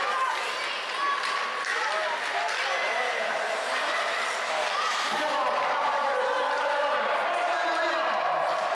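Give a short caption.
Spectators chattering and calling out at an indoor ice hockey game, with sharp knocks of sticks and puck against the boards.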